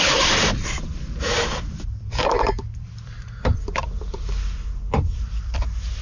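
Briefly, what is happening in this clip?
Camping and coffee gear being handled at an open car tailgate: scattered clinks and knocks of small metal and plastic items set down.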